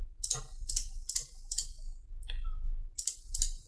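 Computer mouse button clicking about eight times in an uneven series, short sharp clicks.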